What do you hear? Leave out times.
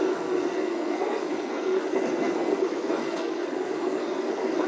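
Steady running noise of an Indonesian K3 2016 economy passenger coach at about 95 km/h, heard inside the coach: wheels rolling on the rails and the car body rumbling, with a few faint clicks.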